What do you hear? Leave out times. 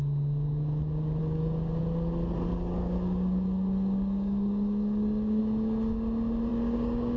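VW Golf 3 VR6's narrow-angle V6 engine accelerating hard in one gear, its pitch rising steadily without a break, heard from inside the cabin.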